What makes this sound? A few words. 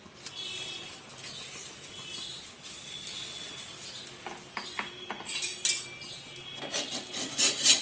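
spatula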